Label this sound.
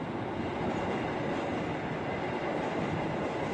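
train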